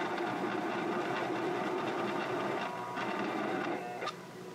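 Pencil sharpener grinding a pencil whose lead has broken. It grinds steadily for about three seconds, then twice more briefly, and stops shortly before the end.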